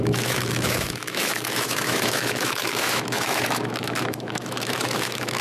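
Plastic produce bags of grapes crinkling and rustling close to the microphone as they are handled, a dense, irregular run of crackles.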